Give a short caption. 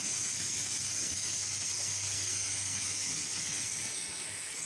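Spout-pouch liquid rotary packing machine running: a steady mechanical hum under a high, continuous hiss, with a few short, louder hisses.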